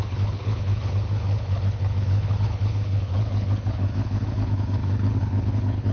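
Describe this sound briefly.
Kawasaki GPz600R's inline-four engine running steadily through an aftermarket Yoshimura muffler, with a few brief louder moments.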